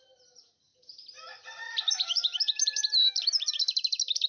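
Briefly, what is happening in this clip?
European goldfinch singing in four bursts of fast, high twittering trills and buzzy notes, with short pauses between the phrases.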